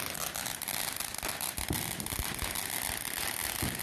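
Fireworks crackling and hissing steadily, from sparklers and a ground fountain firework spraying sparks, with a few dull low thumps about two seconds apart.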